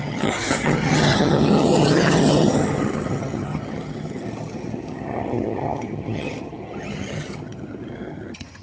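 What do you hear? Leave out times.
Arrma Kraton 6S RC truck driving hard on a dirt and gravel track: its brushless electric motor whines up and down in pitch with the throttle while the tyres scrape and spray gravel.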